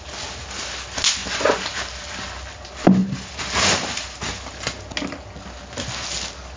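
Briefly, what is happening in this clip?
Bubble wrap rustling and crinkling as a heavy metal battery box is handled on it.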